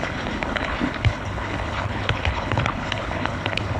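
Rain falling, single drops striking close to the microphone as scattered, irregular sharp ticks over a faint steady hiss.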